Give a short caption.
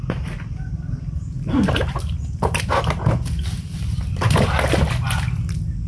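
A small monkey scrambling out of a plastic basin of water and leaping onto a large ceramic jar: splashes, scuffles and knocks.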